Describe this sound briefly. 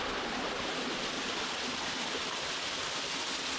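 Steady rush of running water, breaking off and changing level abruptly a few times.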